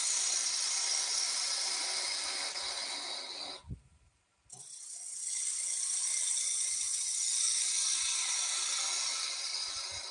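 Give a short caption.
Parting tool cutting into a spinning wood blank on a lathe.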